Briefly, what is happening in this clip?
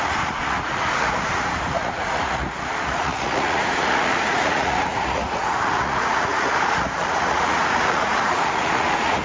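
Steady expressway traffic: a continuous wash of tyre and engine noise from cars and trucks passing on the highway ramps, with brief small lulls.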